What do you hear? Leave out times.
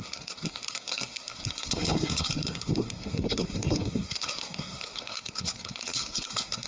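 Wind buffeting the microphone in gusts, over a carp splashing in shallow water as it is drawn to the shore. Quick, irregular clicks run throughout.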